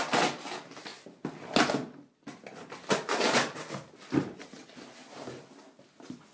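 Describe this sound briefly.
Large cardboard box being opened by hand: flaps pulled back and cardboard scraping and rustling in a run of irregular bursts.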